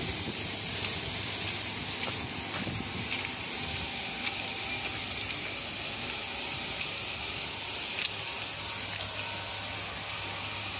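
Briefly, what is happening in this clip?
Water spraying steadily from the jets of an automatic train wash system, a continuous hiss over a steady low hum.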